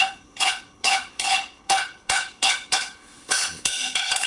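A metal utensil knocks and scrapes against a frying pan while food is served out of it. There are about two or three sharp strikes a second, each leaving the pan ringing briefly, and a quicker rattle of clicks near the end.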